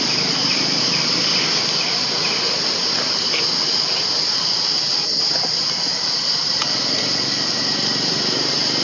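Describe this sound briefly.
Steady chorus of insects, a continuous high-pitched buzz that does not let up.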